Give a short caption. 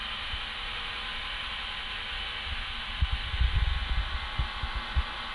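Band sawmill running steadily between cuts, the blade spinning free with a constant hiss and whine, with a few dull knocks and thuds as the carriage and timber are handled.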